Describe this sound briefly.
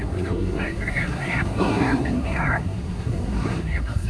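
People talking over the steady low rumble of car engines running.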